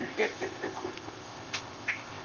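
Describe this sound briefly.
Mostly near silence.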